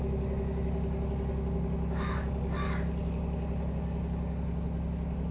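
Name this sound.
boat engine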